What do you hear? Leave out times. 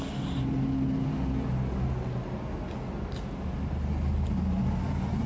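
A motor vehicle's engine running, a low rumble that swells and fades.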